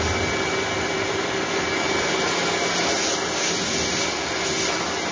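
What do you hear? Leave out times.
Pressure washer running, its water jet blasting grime off styrofoam hydroponic panels: a steady spray noise with a constant high whine from the machine throughout.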